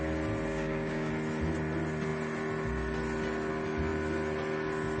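Inboard engine of a wooden fishing boat running steadily while the boat is under way, with a low pulsing beneath its steady tones.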